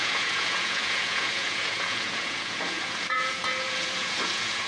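Hot oil sizzling steadily as garlic-ginger paste and green chillies fry with browned onions. A slotted metal spoon stirs and clinks against the metal pot twice a little past three seconds in and once near the end, each clink ringing briefly.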